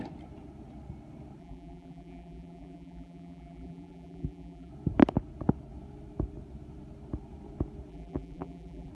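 John Deere 1110E forwarder's diesel engine running steadily while the crane works, with a cluster of loud knocks about halfway through and single knocks every second or so after, as the grapple handles logs.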